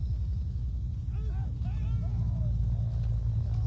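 Steady low rumble of idling vehicle engines, with faint background voices in the middle.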